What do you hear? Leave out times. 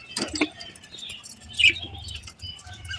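Budgerigars chirping and chattering in short, scattered calls, with a few sharp clicks in between.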